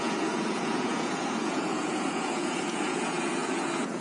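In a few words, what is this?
truck engine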